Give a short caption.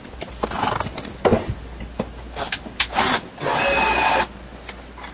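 Makita cordless drill running in a series of short bursts as it works into the wooden chair frame, with knocks and clatter from the wood being handled between bursts.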